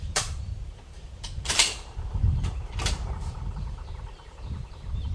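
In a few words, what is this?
clicks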